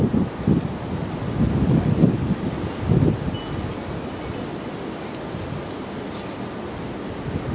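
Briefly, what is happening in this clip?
Wind buffeting the microphone in irregular low gusts, with quieter lulls between.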